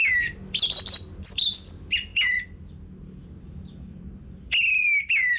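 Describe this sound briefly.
Orange-headed thrush singing loudly.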